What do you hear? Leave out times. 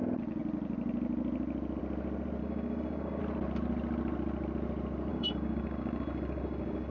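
Kawasaki Vulcan 900 V-twin engine pulling the motorcycle along.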